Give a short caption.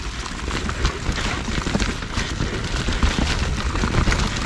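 Mountain bike descending a rough trail: tyres rolling over dirt and roots, and the bike clattering with many small knocks over a steady low rumble.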